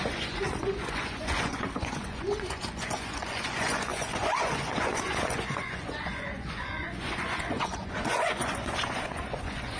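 A nylon laptop bag being handled against a cardboard box, making fabric rustling with light scrapes and taps. There is a louder burst of rustling about eight seconds in.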